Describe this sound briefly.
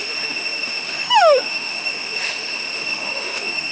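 A steady high-pitched tone.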